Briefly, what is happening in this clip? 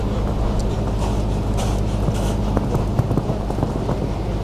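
Show-jumping horse cantering and jumping on a sand arena: soft hoofbeats and scattered knocks over a steady low hum, with distant voices.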